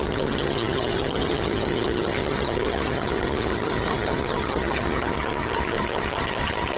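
Drive mechanism of an RC catamaran's oscillating leaf-spring propulsor running, a small motor giving a rapid sewing-machine-like ticking that grows stronger in the second half, over a faint whine.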